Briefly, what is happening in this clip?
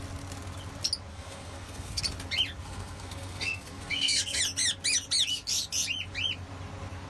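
Fischer's lovebirds chattering.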